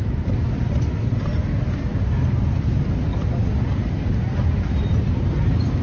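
Steady low rumble of street traffic, with a few light knocks of a cleaver slicing grilled sausage against a wooden chopping board.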